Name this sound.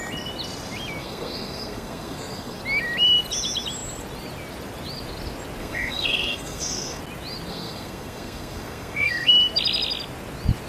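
bird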